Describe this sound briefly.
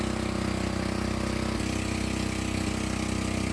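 Motorboat engine running loud and steady at a constant speed, with no rise or fall in pitch, while the boat tows a raft.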